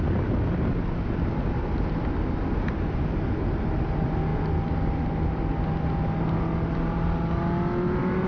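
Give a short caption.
Sport motorcycle engine running in fifth gear at highway speed under a heavy rush of wind, its note easing slowly downward as the bike slows.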